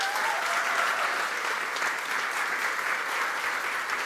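Large audience applauding, a steady, even clapping.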